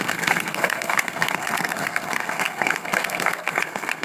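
A large seated audience applauding: many hands clapping steadily outdoors.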